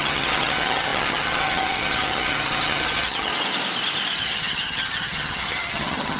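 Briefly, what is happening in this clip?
Woodland Mills HM126 portable bandsaw mill running, its engine under load as the band blade is pushed through a log to cut a slab.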